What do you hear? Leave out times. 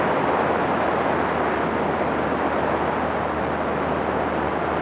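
The Maule M7-260 amphibian's engine and propeller run steadily on the descent to a water landing, under heavy wind rush on an outside-mounted microphone.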